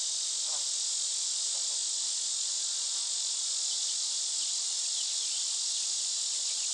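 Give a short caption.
A steady, high-pitched chorus of insects trilling without a break, with a few faint short chirps over it.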